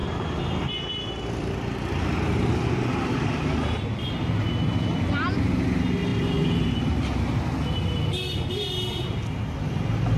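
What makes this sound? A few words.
traffic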